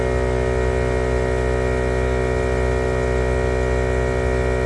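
Viair air compressor running with a steady, even hum, pumping air into a motorhome tire through an inflator chuck with a dial gauge.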